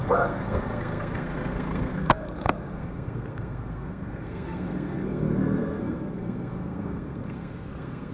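Steady road traffic noise, with a motor vehicle passing about five and a half seconds in and two sharp clicks about two and a half seconds in.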